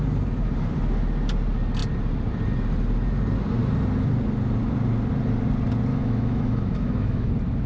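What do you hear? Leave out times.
Dump truck's diesel engine running steadily as the truck drives off, its pitch shifting as it picks up speed.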